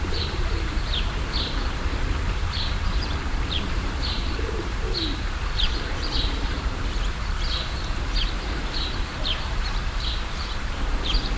The ambience of the place followed by the bells of the Saint-Maurice d Eschweiler church at 2o clock on a sunday in summer 2011.
Eschweiler, Kirche, Glocken
Die Umgebung des Platzes, gefolgt von den Glocken der St. Mauritius-Kirche in Eschweiler um 2 Uhr an einem Sonntag im Sommer 2011. Die Kirche ist Teil des so genannten Pfarrverbands Kiischpelt.
Eschweiler, église, cloches
L’atmosphère de la place suivi des cloches de l’église Saint-Maurice d’Eschweiler qui sonnent 14h00, un dimanche de l’été 2011.
Project - Klangraum Our - topographic field recordings, sound objects and social ambiences
Eschweiler, Luxembourg, 3 August